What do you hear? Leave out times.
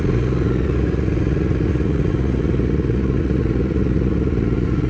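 Triumph motorcycle engines running under way, a steady, loud drone.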